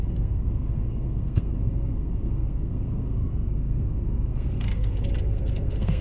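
Steady low road noise of a car driving, with a click about one and a half seconds in and a few brief light rattles in the second half.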